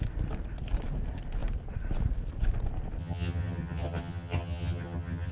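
Wind rumbling on a bike-mounted camera's microphone while a road bike on Panaracer GravelKing tyres rolls up a loose dirt forest track, with scattered sharp clicks and crunches from the tyres and bike.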